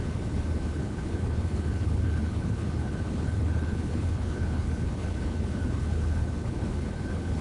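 A steady low droning hum with a thin, constant high whine over an even hiss.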